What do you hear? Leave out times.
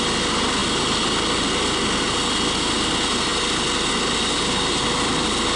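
Eurocopter EC135 T2+ helicopter running on the ground with its main rotor turning, its twin Turbomeca Arrius turboshaft engines and rotors making a steady, unchanging sound with a constant high tone.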